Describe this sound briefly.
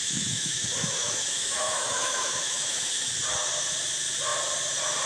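Baby long-tailed macaque giving a run of about five drawn-out whimpering cries, over a steady high hiss of insects.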